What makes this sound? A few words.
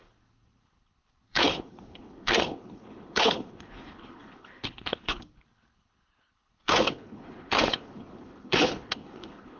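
rifle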